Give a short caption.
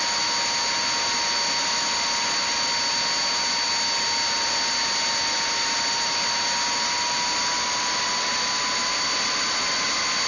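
The Handley Page Victor K2's four Rolls-Royce Conway turbofans running on the ground, very loud and steady, with a high whine.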